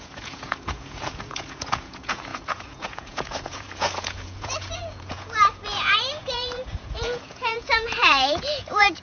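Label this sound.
footsteps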